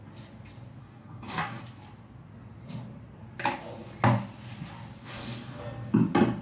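Scattered clinks and knocks of kitchenware as a spoon scoops soaked rice and dal from a plastic bowl into a stainless steel mixer-grinder jar. There is a sharp knock about four seconds in, and a cluster of louder knocks near the end as the steel jar is set onto the grinder's base.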